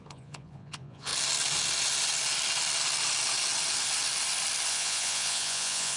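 Cordless electric ratchet turning a bolt on the water body housing. After a few light clicks, its motor starts about a second in and runs loudly and steadily for about five seconds.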